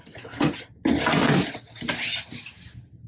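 Cardboard product box being handled and set aside on a tabletop: several light clicks and knocks, then a longer scraping rustle of the box moving across the table in the middle.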